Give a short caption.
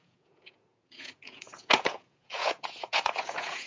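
Scissors cutting through a sheet of paper.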